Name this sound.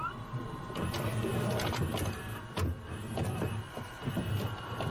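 motorcycle engine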